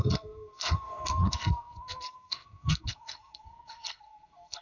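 Hand hoes chopping and scraping into the soil between potato plants: scattered, irregular thuds and scrapes.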